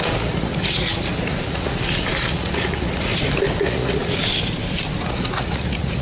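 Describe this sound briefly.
Steady low room hum with faint scattered rustles and small sharp clicks of something being handled.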